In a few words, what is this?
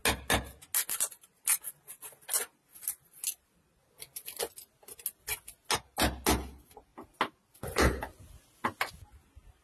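power tool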